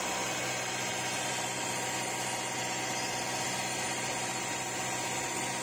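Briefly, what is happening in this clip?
Huron NU3 milling machine face-milling S355 steel with a 40 mm face mill fitted with TNGX16 inserts: a steady, loud cutting noise over the spindle drive's hum.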